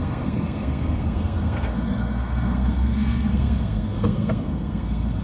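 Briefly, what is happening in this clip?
Hammer blows on timber formwork.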